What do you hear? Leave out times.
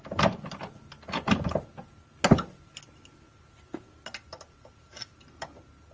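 Small metal engine governor parts and hand tools clinking and knocking on a workbench as they are handled. The clicks come in scattered clusters.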